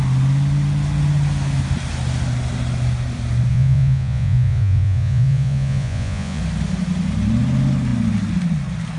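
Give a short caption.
Land Rover Discovery engine revving as the 4x4 drives through shallow lake water, its pitch rising and falling several times with throttle and gear changes.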